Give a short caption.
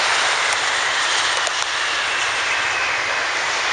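McDonnell Douglas MD-11 trijet's engines running loud as it lands and rolls out.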